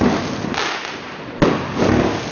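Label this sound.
firework cake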